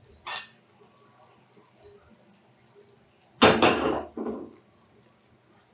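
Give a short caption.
Kitchen utensils clinking and knocking against cookware.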